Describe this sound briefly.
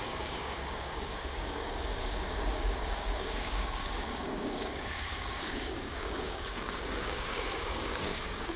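Garden hose spraying a jet of water onto a valve cover, rinsing off degreaser: a steady splashing hiss of water on metal and the wet ground around it.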